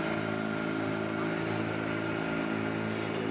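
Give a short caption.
Outboard motor of a small open boat running steadily, a constant drone that holds one pitch without revving up or down.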